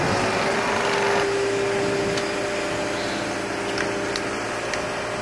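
Wheeled excavator's diesel engine running steadily, with a steady hum, and a few faint clicks about three and a half seconds in.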